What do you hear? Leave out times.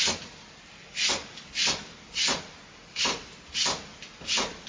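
Kitchen knife slicing through a leek stalk and knocking on the cutting board.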